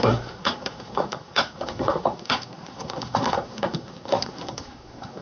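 Screwdriver turning a new, stiff screw into the plastic handle housing of a 1997 Hoover Purepower upright vacuum cleaner: irregular clicks, about two a second, as the screw is worked in.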